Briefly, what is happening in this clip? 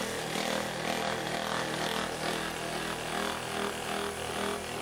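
Handheld percussion massage gun running while pressed against a person's back.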